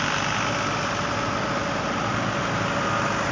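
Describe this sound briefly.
Tractor engine running steadily while driving a reaper binder cutting wheat.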